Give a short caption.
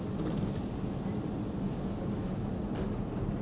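Steady hum and hiss of a JR Kyushu 303 series subway train standing at the platform with its doors open, passengers moving about it.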